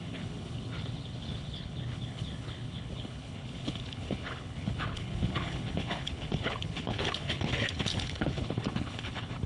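Hoofbeats of an appendix Quarter Horse gelding moving over sand footing, faint at first, then loud and close for a few seconds, loudest about seven and a half seconds in, before fading as the horse moves away.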